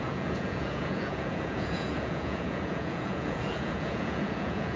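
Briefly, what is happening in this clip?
New York City subway car of the N train running at speed, heard from inside the car as a steady, loud rumble of wheels on rails.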